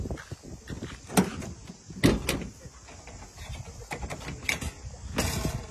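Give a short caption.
A series of knocks and clunks with bursts of rustling noise from handling at the back of a pickup truck while dogs are loaded into it.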